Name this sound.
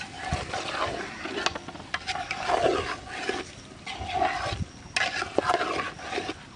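stirring spoon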